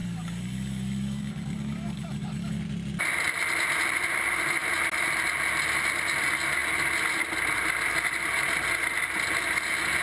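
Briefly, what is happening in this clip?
Sand drag buggy engine running with a wavering, lumpy note. A stretch of onboard sound follows, with a loud steady hiss.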